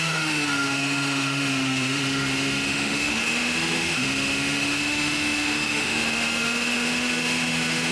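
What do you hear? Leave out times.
Pit bike's small single-cylinder engine running hard on board, its pitch swelling up and down through the corners, with four sharp dips at gear changes.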